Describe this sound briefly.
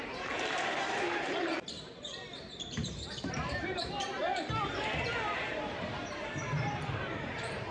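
Live court sound of a basketball game in a gym: the ball bouncing on the hardwood, short squeaks and voices from players and crowd.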